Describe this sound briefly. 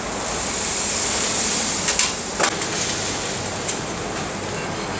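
Thick bone-in steaks sizzling on the grill of a Josper charcoal oven, a steady noise over a faint low hum.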